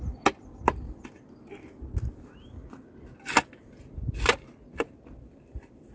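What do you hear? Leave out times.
Long-handled shovel digging stony soil: irregular sharp clinks and scrapes as the blade strikes earth and stones.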